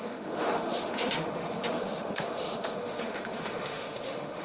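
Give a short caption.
Skateboard wheels rolling over concrete with a steady grinding rumble, broken by several sharp clacks of the board hitting the ground.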